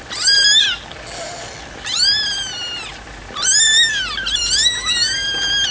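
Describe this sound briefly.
Young kittens mewing.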